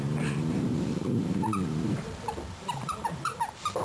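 Pugs growling over a plush toy: a low, wavering growl for about two seconds, then a run of short high squeaks and clicks as they keep tussling.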